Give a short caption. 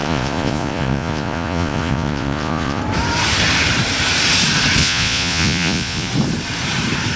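Steam locomotive C57 180 and its train running along an elevated viaduct: a steady low rumble throughout.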